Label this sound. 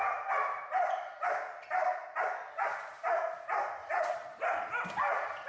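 dog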